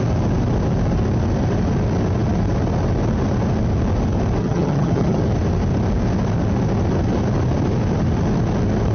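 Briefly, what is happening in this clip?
Steady drone of a vehicle driving, heard from inside the cab: engine and tyre noise with no change in level.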